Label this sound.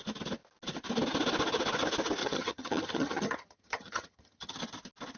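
file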